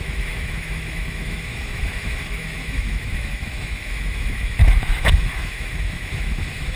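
Motorboat under way: a steady drone of motor, rushing water and wind. About five seconds in come two sharp thumps close together as the boat pitches in the chop.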